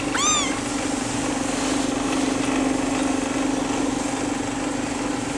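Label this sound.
kitten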